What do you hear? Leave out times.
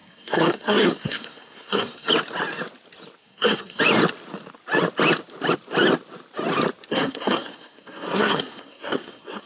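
Electric motor and geared drivetrain of an Axial Wraith radio-controlled rock crawler whirring in short, irregular bursts as it is throttled on and off while climbing, with a faint high steady whine in the pauses.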